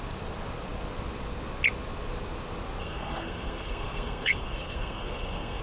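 Grassland insects chirping: a steady high trill under a pulsed chirp that repeats two or three times a second. Two brief separate chirps stand out, about two seconds in and again near four and a half seconds.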